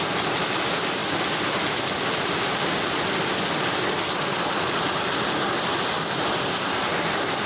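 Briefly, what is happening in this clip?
Water of a tall mountain waterfall pouring in several steps down a limestone cliff, a steady rush of falling and splashing water.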